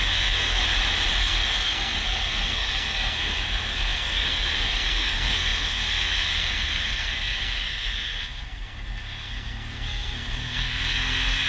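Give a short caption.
Motorcycle under way: steady wind rush on the microphone over the low rumble of the engine and road.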